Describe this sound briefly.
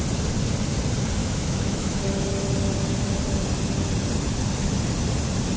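Mountain stream cascading over boulders in small falls: a steady, full rushing of water with no change in level.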